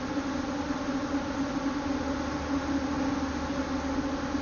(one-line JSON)
{"title": "Unnamed Road, Sfakia, Greece - bees hum in the forest", "date": "2018-04-05 14:42:00", "description": "Springtime flowering in mountainside pine trees forest over the sea at midday. Bees and other insects blend in to make a wonderful background sound.", "latitude": "35.22", "longitude": "24.01", "altitude": "80", "timezone": "Europe/Athens"}